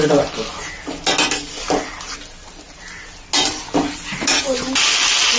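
A spatula stirring fried chicken in a stainless steel pan, with a few sharp knocks and scrapes against the metal. About four and a half seconds in, a steady sizzling hiss comes up.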